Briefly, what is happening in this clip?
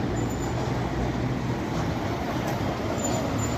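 City bus diesel engine running steadily as the bus turns across the intersection close by, with a constant low hum over the general noise of street traffic.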